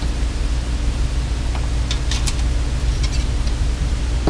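A few faint, light ticks and clicks of a spoon being handled at a small tinfoil dish and cup while milk is spooned out, with a small knock near the end, over a steady low hum.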